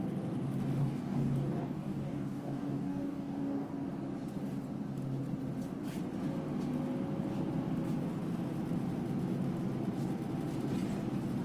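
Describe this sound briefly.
Inside a moving city bus: steady engine and road noise.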